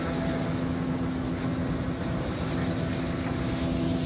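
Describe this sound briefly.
Combine harvester running steadily, a continuous engine and machinery drone with a low hum.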